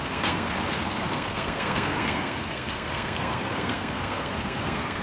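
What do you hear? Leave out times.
Heavy rain falling steadily in a thunderstorm, a dense even hiss with scattered sharp taps of drops striking a nearby surface.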